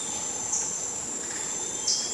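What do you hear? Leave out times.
Rainforest insects calling.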